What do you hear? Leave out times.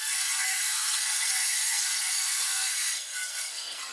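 Makita 18V brushless cordless circular saw running and cutting as it is pushed through a crosscut along a drawer-slide sled.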